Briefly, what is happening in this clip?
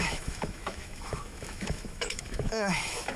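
Oggi Cattura Pro mountain bike rattling and knocking over a rough dirt singletrack, heard from a camera mounted on the bike, with steady rumble underneath.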